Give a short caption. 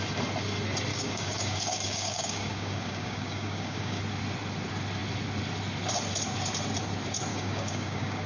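Espresso machine steam wand steaming milk in a stainless steel pitcher: a steady hiss.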